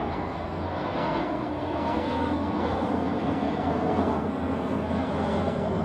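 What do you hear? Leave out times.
Airbus A319-131 airliner's twin IAE V2500 turbofan engines on final approach.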